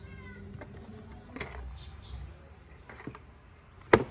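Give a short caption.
Scattered clicks and knocks of metal and plastic wall-fan parts being handled and set down while the motor and housing are taken apart.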